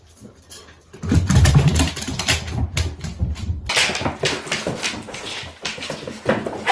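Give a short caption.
Goldendoodle making a run of short whimpering sounds.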